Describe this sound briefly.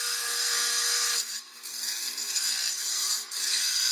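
Wet tile saw running and cutting a slit into a glass bottle ring. A steady motor hum comes first.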